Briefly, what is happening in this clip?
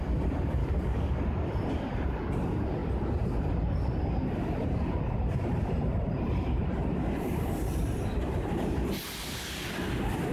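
New York City subway trains at an elevated terminal. An R46 train rolls past on the far track with a continuous rumble of wheels on rail and a clickety-clack over the rail joints.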